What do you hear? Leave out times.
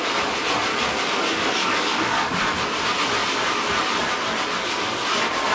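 Cloth rubbing over a leather couch's surface, a steady scrubbing hiss as the cleaned leather is wiped down.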